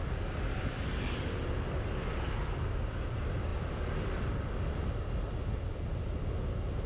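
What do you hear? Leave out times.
Steady wind rush and road noise from a moving scooter, with its small engine running underneath.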